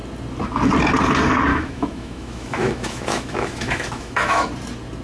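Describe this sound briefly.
Wooden spatula scraping fried rice across a black griddle pan.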